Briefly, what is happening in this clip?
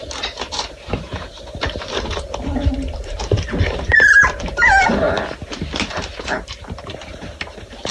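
Young Labrador puppies shuffling and scrabbling on a padded mat, a run of small clicks and rustles.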